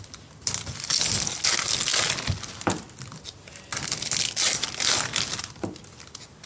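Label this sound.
card pack wrapper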